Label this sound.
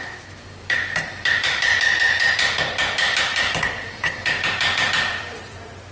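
hammer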